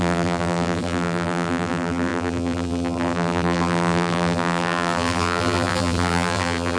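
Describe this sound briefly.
Road traffic: a motor vehicle's engine running steadily nearby.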